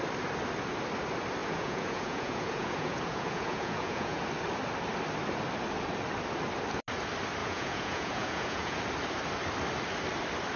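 Shallow mountain creek running over rocks and riffles: a steady rushing of water, with a momentary dropout about six and a half seconds in.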